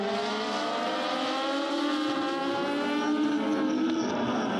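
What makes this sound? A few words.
race car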